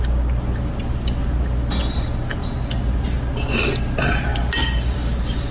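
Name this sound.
spoon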